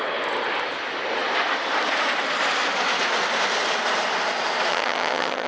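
Jet noise from a formation of Red Arrows BAE Hawk T1 jets passing overhead: a loud, steady rush from their Rolls-Royce Turbomeca Adour turbofan engines.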